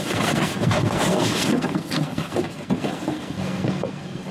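Cardboard scraping and rustling with a few light knocks as a boxed battery charger is slid up out of its cardboard shipping carton, busiest over the first three seconds and quieter after.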